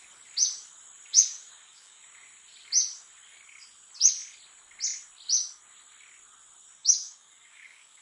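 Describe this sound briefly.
A bird chirping over and over.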